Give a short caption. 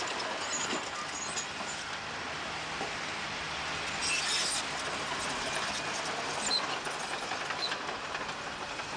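Heavy diesel earthmoving machinery at work, a motor grader and a large off-road dump truck: engines running with continuous rattling and clanking.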